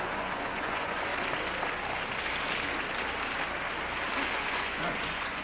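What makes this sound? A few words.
audience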